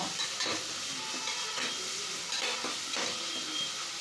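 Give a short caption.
Onions and tomatoes sizzling in hot oil in an aluminium pressure cooker, stirred with a metal spatula that clicks and scrapes against the pot.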